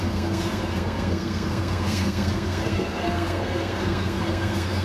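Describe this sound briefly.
Passenger train running on the line, heard from the rear of the last coach: a steady low drone of wheels on rails with a few sharp clicks as the wheels cross rail joints.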